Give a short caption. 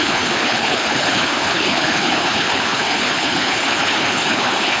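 Waterfall cascading over rock ledges.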